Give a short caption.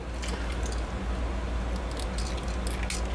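Plastic parts of a Siege Megatron Transformers figure being handled and clicked into place: scattered small clicks and rattles.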